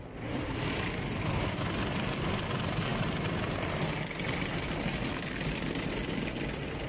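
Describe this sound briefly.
Automatic car wash heard from inside the car: water spray and rotating brushes beating against the windows and body make a loud, steady wash of noise.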